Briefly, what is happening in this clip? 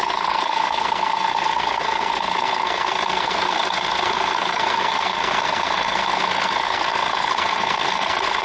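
Rear-mounted diesel engine of a 2010 Setra S416 GT-HD coach idling steadily, heard close up through the open engine bay, with a fast, even pulsing.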